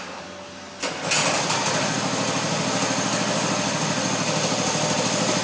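Small pull-start engine on a homemade bar stool racer kart being started by recoil cord. A first pull doesn't catch. A second pull about a second in fires it, and it settles into steady running.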